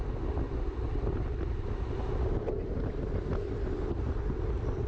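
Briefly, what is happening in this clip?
Steady rush of wind over a racing cyclist's camera microphone at race speed, mixed with a low road rumble from the bicycle.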